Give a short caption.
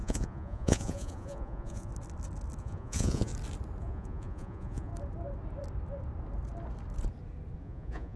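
Handling noise on a small camera at ground level: scrapes, clicks and knocks as something touches and shifts it, over a steady wind rumble on the microphone.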